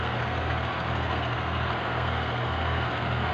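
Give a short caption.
Tractor-driven thresher running while threshing mustard: the tractor's diesel engine runs under load with a steady pulsing beat, and the thresher's drum and belt-driven fan add a steady whine on top.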